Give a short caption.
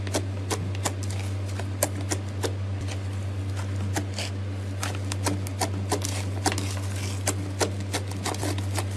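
Hands pressing and stretching clear slime, making many small, irregular sticky clicks and pops over a steady low hum.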